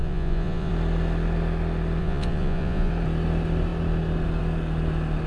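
CFMoto CForce 450 ATV's single-cylinder engine running steadily at an even pitch, with a deep exhaust note.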